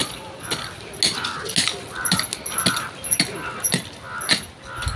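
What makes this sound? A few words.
dog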